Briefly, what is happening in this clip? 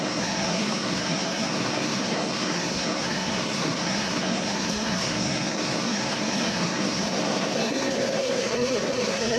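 Caterpillar D8H bulldozer's six-cylinder diesel running hard while the dozer pushes dirt, heard close up from the operator's seat.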